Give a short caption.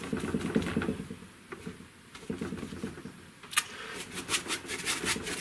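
A flat brush scrubbing oil paint onto a 3 mm MDF board in quick, irregular, scratchy strokes.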